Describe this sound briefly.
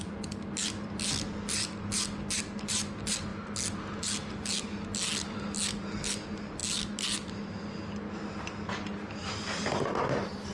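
Ratchet wrench worked back and forth on a bolt.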